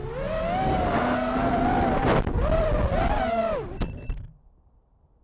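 Brushless motors and three-blade propellers of a 5-inch FPV racing quadcopter (RS2205-2300 motors) whining close to the onboard camera, the pitch rising and falling with throttle. About four seconds in there are a few sharp knocks as it comes down on the road, and the motors cut off suddenly.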